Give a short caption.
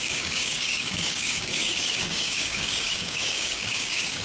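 Servo motors of a small four-legged walking robot whining continuously as it steps and flexes its legs.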